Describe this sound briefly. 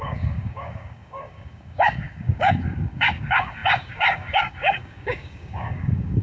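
A young Australian cattle dog/border collie mix barking repeatedly in a quick series at livestock.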